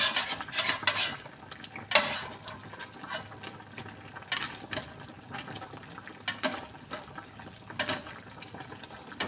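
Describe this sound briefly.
Metal ladle stirring crabs in coconut milk in a stainless steel pot, clinking and scraping against the pot's sides.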